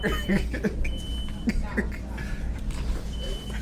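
A few short bursts of stifled laughter and breath over a steady low hum of store background noise, with three brief high steady tones scattered through.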